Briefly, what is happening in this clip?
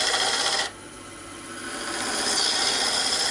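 Turning tool cutting a spinning piece of yew wood on a wood lathe, with shavings flying off.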